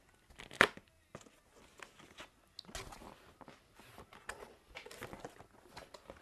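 A cardboard shipping box being opened by hand: one sharp snap about half a second in, then irregular rustling and scraping as the flaps are folded back and the packing inside is handled.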